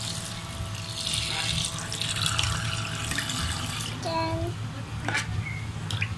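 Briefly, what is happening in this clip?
Water from a toy sink's faucet trickling and dripping onto a plastic plate and into the plastic basin.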